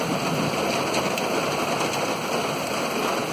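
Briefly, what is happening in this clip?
Steady rain falling during a thunderstorm, an even hiss of rain with no distinct thunderclap.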